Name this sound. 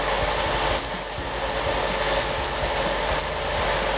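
frying food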